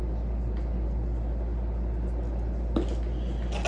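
Steady low hum, with a light knock about three seconds in and rustling near the end as a seasoning box is picked up from the counter.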